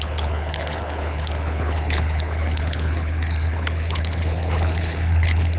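Light, scattered metallic jingling and clinking of small metal pieces, over a steady low rumble, during a walk with a dog on a leash.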